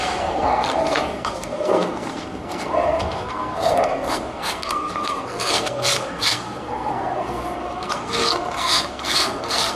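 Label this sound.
sandpaper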